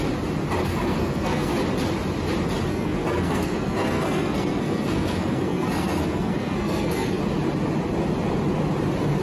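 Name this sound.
subway train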